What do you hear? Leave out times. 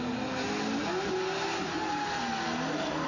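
Two drift cars' engines revving up and down repeatedly as they slide through the course in tandem, over a steady noisy hiss of tyres skidding on the wet track.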